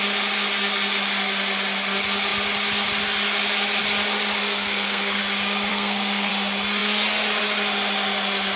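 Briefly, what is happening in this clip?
Electric random orbital sander running steadily against a carved wooden ball, a motor hum with a high whine over the rasp of the sanding pad. The pitch shifts slightly now and then.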